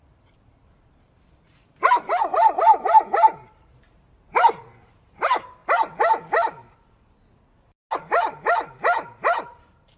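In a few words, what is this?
dog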